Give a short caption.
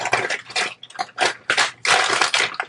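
Packaging being handled as accessories are unpacked.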